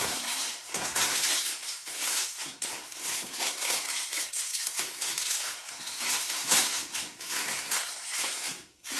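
Baking paper crinkling and rustling as it is crumpled and pressed into a loaf tin: a dense run of irregular crackles, with a brief pause near the end.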